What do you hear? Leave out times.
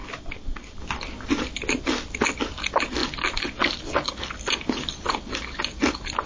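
Close-miked biting and chewing of chocolate chip brownie topped with black sesame ice cream: a steady stream of irregular mouth clicks and chewing sounds, louder in a few stretches.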